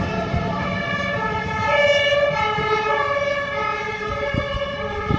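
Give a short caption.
DB class 101 electric locomotive's traction converter whining in several high tones that shift pitch in steps as the train draws away.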